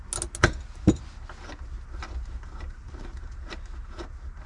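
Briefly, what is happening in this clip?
Ratchet with a T40 Torx bit clicking as it loosens the bolts holding down the cargo-floor brackets.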